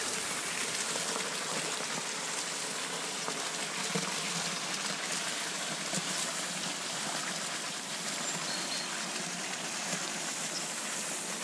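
Steady hiss of water splashing into a trout pond, with a few faint small ticks.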